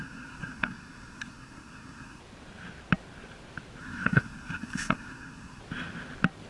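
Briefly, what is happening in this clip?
Spinning rod and reel being handled during a retrieve: about half a dozen sharp clicks at irregular intervals, with short faint whirring between them.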